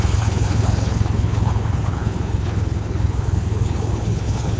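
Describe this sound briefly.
Tractor diesel engine running steadily, with the rush of paddy grain sliding out of a tipped hydraulic trailer onto a heap.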